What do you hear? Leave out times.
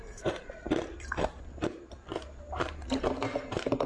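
Hard ice being bitten and chewed: many sharp crunches and cracks in quick succession, with wet chewing between them.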